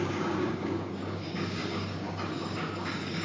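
A dog making short, soft sounds, several in quick succession from about a second in. A low steady hum is heard at first and stops about half a second in.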